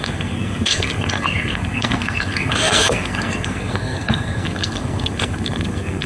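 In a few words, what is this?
eating noodles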